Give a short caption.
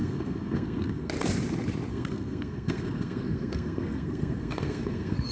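Fireworks going off: a string of sharp bangs and pops at uneven intervals.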